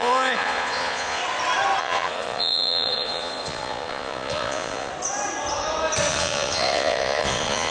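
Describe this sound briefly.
Volleyball rallies echoing in a large gymnasium: the ball being struck and bouncing, short squeaks of sneakers on the hardwood floor, and players and spectators shouting and cheering.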